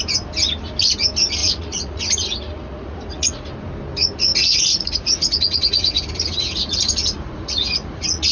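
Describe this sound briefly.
A mixed flock of caged Fischer's and masked lovebirds chirping.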